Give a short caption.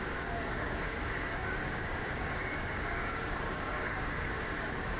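Steady background noise of an ice hockey rink during play, with faint voices from the stands mixed into it.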